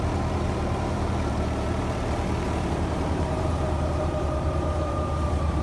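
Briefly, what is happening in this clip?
Tractor-driven wheat thresher running steadily under load.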